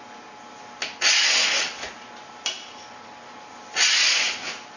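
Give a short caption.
Scoring tool drawn along an acrylic sheet.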